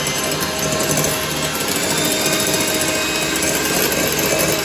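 Electric hand mixer running steadily, its twin wire beaters whisking egg whites in a glass bowl.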